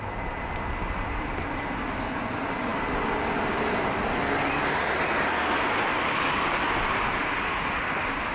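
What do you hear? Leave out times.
Road traffic.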